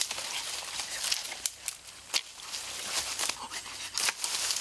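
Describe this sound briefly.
Dry grass, leaves and brush rustling, with many sharp twig snaps and cracks, as a person moves and crouches through undergrowth.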